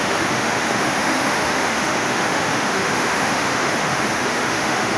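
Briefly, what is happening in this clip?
A river in flood, its muddy water rushing steadily over and around rocks in rapids.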